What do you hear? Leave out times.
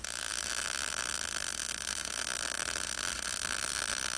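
Lincoln 140 MIG welder running a bead on steel.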